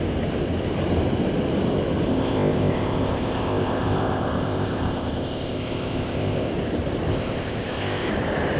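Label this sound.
ocean surf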